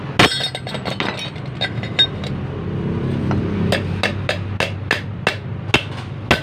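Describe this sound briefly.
Hammer tapping on metal.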